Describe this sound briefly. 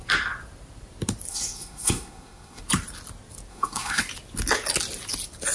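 A thin plastic cup crinkling and clicking as it is squeezed, with sticky crackles of glossy slime pulling out of it. The crackles come irregularly.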